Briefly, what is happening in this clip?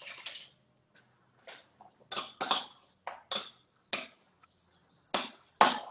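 Kitchen knife chopping red chili on a wooden cutting board: irregular knocks of the blade against the board, coming in small clusters.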